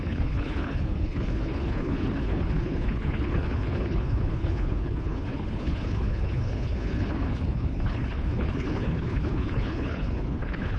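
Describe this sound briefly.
Wind rushing over a GoPro Hero 8's microphone together with mountain-bike tyres rolling over gravel and dirt on a fast descent.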